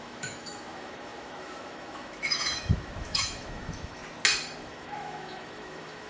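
Forks clinking and scraping on ceramic plates of noodles: a few separate sharp clinks, with a dull knock on the table about two and a half seconds in.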